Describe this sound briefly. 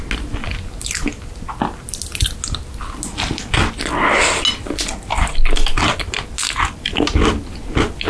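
Close-miked chewing and biting of chocolate tart, with many irregular crisp crunches of the pastry and soft wet mouth sounds.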